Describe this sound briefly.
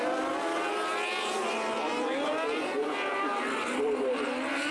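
A pack of 600-class race car engines running hard around a dirt oval, many engines sounding at once with their pitches rising and falling as the cars go through the turns.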